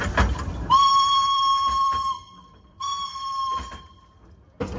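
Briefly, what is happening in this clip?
Steam whistle of steam locomotive B 5112 sounding five blasts on one steady high note.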